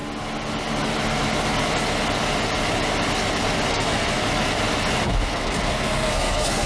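A parked SUV's engine running at a steady idle, with a thump about five seconds in as its driver's door is opened.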